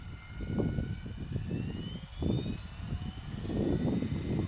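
Model Thunder Tiger Innovator MD-530 helicopter spooling up on the ground: a thin motor-and-rotor whine rising steadily in pitch. It is overlaid by loud, irregular low gusts of wind buffeting the microphone.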